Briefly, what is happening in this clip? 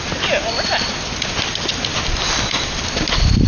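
A horse cantering on arena sand.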